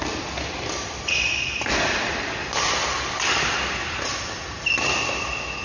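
Badminton doubles rally: rackets strike the shuttlecock about five times with sharp cracks, roughly once a second, and sneakers squeak briefly on the court floor twice.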